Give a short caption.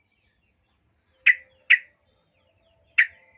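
Female yellow-vented bulbul calling to attract a male: sharp, separate chirps with pauses between them.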